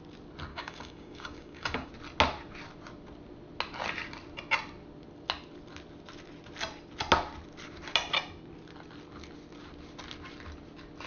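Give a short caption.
Kitchen knife cutting a quesadilla on a ceramic plate: the blade knocks and scrapes against the plate in irregular clacks, some ringing briefly. A faint steady hum runs underneath.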